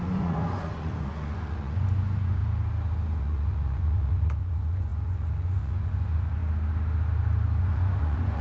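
Steady low mechanical hum, like a motor running, growing a little louder about two seconds in.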